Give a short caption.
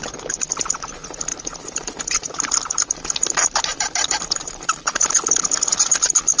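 Bats calling.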